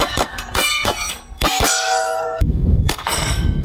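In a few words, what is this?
gunfire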